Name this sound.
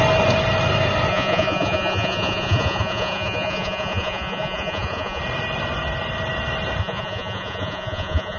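tractor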